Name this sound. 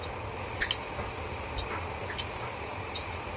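wire cutters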